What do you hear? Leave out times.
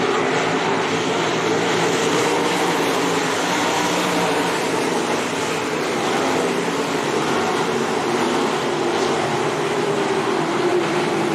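A field of 305 sprint cars racing, their 305-cubic-inch V8 engines running together in a loud, continuous drone, with the engines' pitches wavering up and down throughout.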